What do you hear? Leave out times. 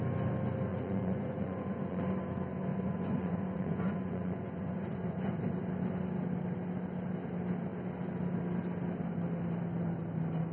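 Inside a Mercedes-Benz Citaro C1 facelift city bus under way: the diesel engine drones steadily.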